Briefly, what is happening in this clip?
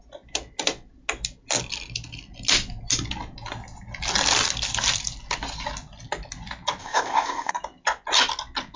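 Trading-card boxes and their plastic and foil wrappings being handled and opened by hand: irregular cardboard clicks and taps mixed with short crinkles of plastic.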